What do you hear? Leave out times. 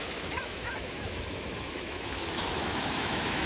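Small ocean waves breaking and washing through the shallows.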